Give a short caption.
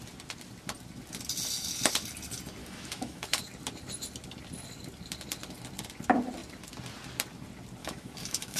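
Hand-cranked box coffee mill with a brass hopper grinding salt.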